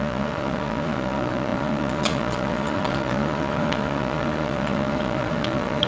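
Small whittling knife cutting and scraping inside a carved wooden cage, a few faint clicks, over a steady background hum with a faint constant whine.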